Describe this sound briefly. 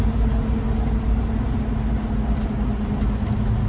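City bus driving along with a steady low rumble of engine and road noise.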